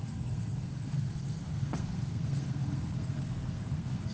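Steady low rumble with one faint click about two seconds in.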